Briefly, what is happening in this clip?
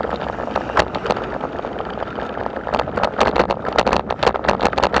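Continuous dense rattling and rumbling from a ride over cobblestone paving.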